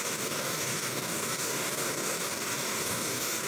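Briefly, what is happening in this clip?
Fast river water rushing over rocky rapids: a steady, even wash of white-water noise.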